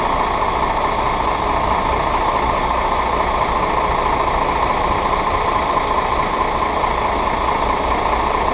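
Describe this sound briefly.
Steady engine idling hum.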